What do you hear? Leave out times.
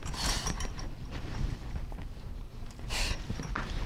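Handling noises at a grooming table.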